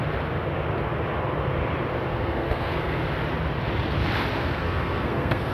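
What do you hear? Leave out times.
Wind buffeting the microphone over the steady wash of surf on the shore.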